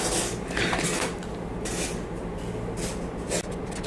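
A bottle of chalk paint being handled and opened: a few light clicks and knocks as the screw cap is twisted off and set down on the table.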